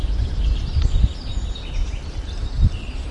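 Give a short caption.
Several small birds chirping and trilling in quick high notes.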